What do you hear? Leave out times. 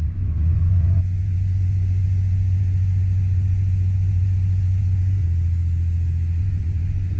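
Diesel farm tractor engine running, heard from inside the cab as a deep steady drone.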